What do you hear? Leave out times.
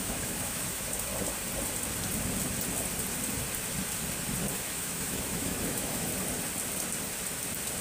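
Thunder rumbling in long low rolls over a steady hiss of rain.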